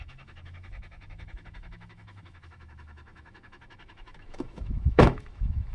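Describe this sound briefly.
Korean Village Dog panting quickly and evenly, tired after play.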